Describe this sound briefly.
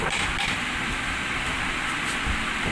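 Hammer tapping nails into a wooden strip, one nail after another.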